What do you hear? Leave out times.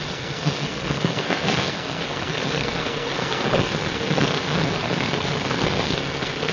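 Sydney R set double-deck electric train running along the line, heard from inside the carriage: a steady rumble of wheels on rail with a few sharp knocks at uneven intervals.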